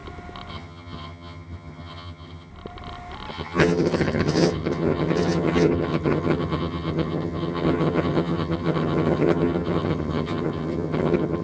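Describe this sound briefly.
Cockpit sound of a Cessna 182RG's six-cylinder engine and propeller on landing approach, going quieter as power comes off.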